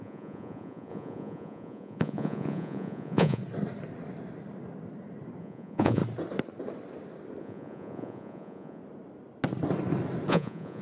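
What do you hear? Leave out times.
Aerial firework shells fired at close range.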